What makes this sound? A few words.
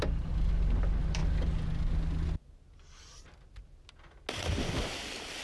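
water splash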